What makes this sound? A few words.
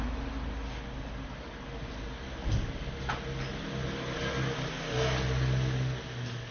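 vehicle engine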